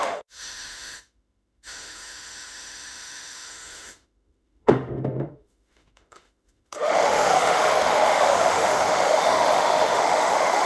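Bonnet hair dryer blowing air steadily, in several stretches that cut off abruptly. It is quieter in the middle stretches and loudest near the end. Near the middle there is one short, sudden sound.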